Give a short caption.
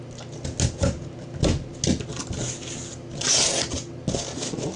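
Box cutter slicing the packing tape on a sealed cardboard case, with scattered clicks, taps and scrapes of cardboard being handled.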